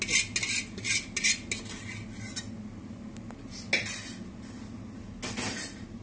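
A metal spoon clinks and scrapes against a steel serving dish in a quick run of sharp clinks over the first two and a half seconds. A single knock follows about four seconds in, then a short scrape near the end.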